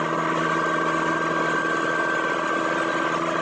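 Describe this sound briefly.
Diesel engine of a Sumitomo HA45C tracked asphalt paver running at a steady speed while paving: a constant drone with a steady higher whine over it.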